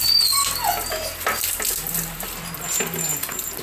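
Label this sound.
pouring water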